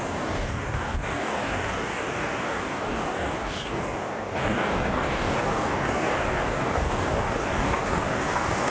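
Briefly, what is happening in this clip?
Ocean surf washing in over a beach, with wind buffeting the microphone.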